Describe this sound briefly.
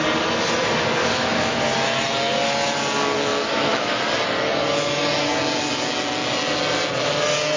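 Several racing scooters' small two-stroke engines running at high revs on the track, their pitches sliding up and down independently as the riders change gear and take corners.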